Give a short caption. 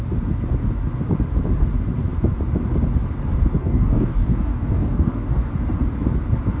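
Cabin noise of a 2012 Nissan Sentra 2.0 accelerating from about 40 to 60 mph: a steady low rumble of tyres on the road and the engine.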